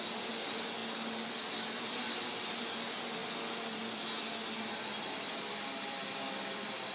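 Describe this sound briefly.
Pile-driving rig running steadily: a continuous engine drone with a hiss over it, and no hammer blows.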